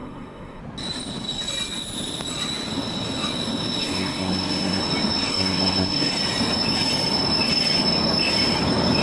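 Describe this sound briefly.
Freight train of bogie tank wagons rolling past: a steady rumble and clatter of wheels on rail.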